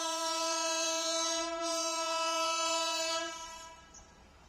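Train locomotive's horn sounding one long, steady blast as the train approaches, cutting off about three seconds in.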